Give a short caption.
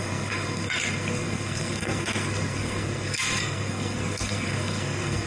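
Mirchi bajji (gram-flour-battered green chillies) deep-frying in hot oil with a steady sizzle.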